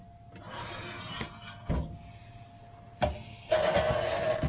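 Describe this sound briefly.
Aladdin toaster oven being loaded: a clunk as the door opens, aluminium foil rustling as the food goes onto the wire rack, and a knock as the door shuts.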